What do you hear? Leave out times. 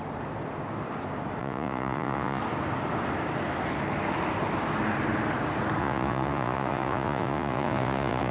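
Semi-truck diesel engines and tyres.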